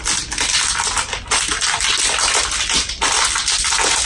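Candy-bar wrapper crinkling and crackling as it is worked open by hand, a quick, irregular run of small crackles.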